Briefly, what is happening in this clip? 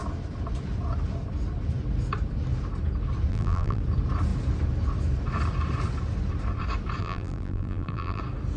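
Strong gusting wind of around 50 to 60 mph from a cold front's passage, heard from indoors as a steady low rumble that swells and eases a little, with faint brief tones and small clicks over it.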